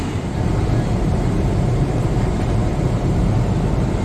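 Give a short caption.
Steady cabin roar of a Boeing 777-200ER in cruise, engine and airflow noise heard from inside the cabin.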